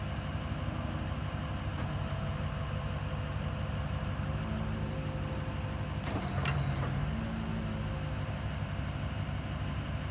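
Geoprobe direct-push drill rig's engine and hydraulics running steadily, with a brief louder surge and a knock about six and a half seconds in as the hydraulic control levers are worked.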